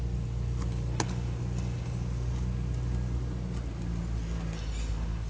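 Steady low mechanical hum running in the background, with a single sharp click about a second in.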